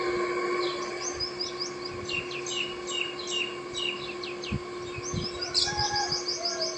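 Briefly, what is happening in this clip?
Small birds chirping and twittering in quick runs, with a faint steady tone underneath.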